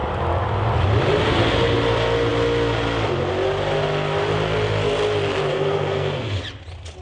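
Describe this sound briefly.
Outlaw Anglia drag-racing cars' engines, loud throughout.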